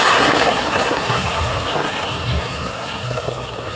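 Warm water poured in a stream from a bottle into a hot wok of fried spice paste. The hiss of the water hitting the hot pan fades steadily as the water spreads and the pan cools.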